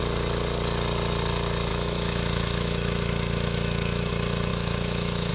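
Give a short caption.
A 7 hp mini power tiller's small single-cylinder engine running steadily under load as its rotary tines churn through soil.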